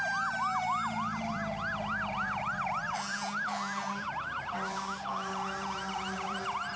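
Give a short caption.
Several emergency-vehicle sirens sounding at once as a convoy of fire trucks and police cars passes: slow rising and falling wails overlapping.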